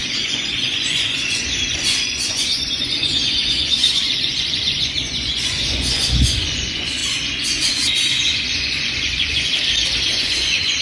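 Many domestic canaries singing at once: a dense, unbroken chorus of overlapping high trills.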